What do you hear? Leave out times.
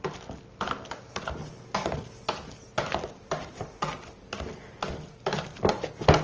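Metal potato masher working boiled sweet potato in a stainless steel pot.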